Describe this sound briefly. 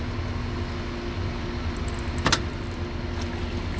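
A motor's steady low hum with several fixed pitches.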